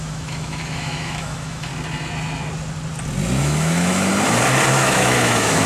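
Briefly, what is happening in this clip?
A Suzuki Vitara off-roader's engine running at a steady low speed.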